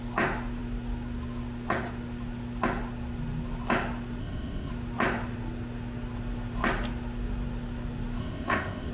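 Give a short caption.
Chef's knife chopping red bell pepper and carrot on a plastic cutting board.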